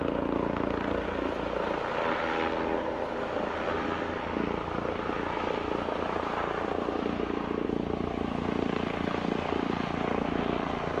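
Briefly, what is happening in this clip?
AgustaWestland AW169 air ambulance helicopter taking off and climbing away, a steady turbine and rotor noise with a fast, even beat from the rotor blades.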